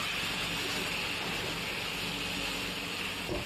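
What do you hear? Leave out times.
Chickpeas sizzling in a hot metal kadai after a splash of water, the sizzle slowly dying down over a steady low hum.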